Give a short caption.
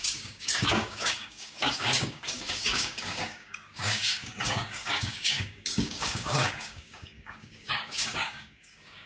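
Pug puppy barking and whimpering in short, irregular bursts.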